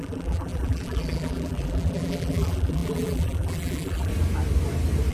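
Steady low rumble of heavy diesel machinery: excavators and dump trucks working on an earthmoving site.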